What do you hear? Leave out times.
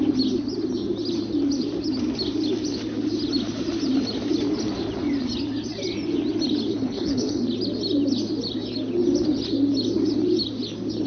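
Pigeons cooing steadily, several voices overlapping, with small birds chirping continuously at a higher pitch.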